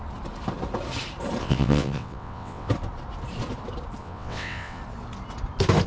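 Plastic parts bins being handled and set into a metal truck compartment: scattered knocks, scrapes and clatters, the loudest about two seconds in and again near the end, over a steady low rumble.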